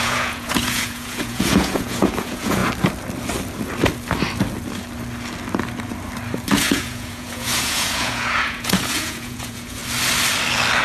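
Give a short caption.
Foam sponges soaked in soapy pine-cleaner solution being squeezed and kneaded by hand: wet squelching and foamy hissing in repeated waves, with a sharp click or pop now and then.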